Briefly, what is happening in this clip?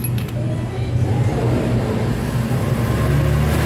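A motor vehicle engine running with a steady low hum.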